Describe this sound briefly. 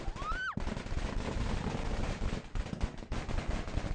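A long string of firecrackers, a 1000-cracker wala, going off in a rapid, unbroken crackle of bangs.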